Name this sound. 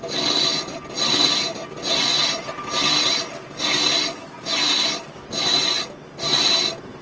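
hand file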